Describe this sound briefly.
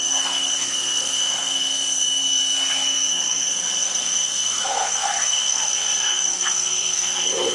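Hand scrubbing with a sponge under a car bonnet, in short irregular rubbing strokes.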